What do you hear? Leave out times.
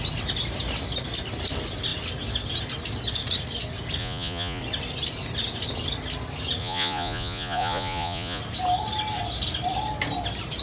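Small aviary birds chirping and twittering continuously, with some wing flutters.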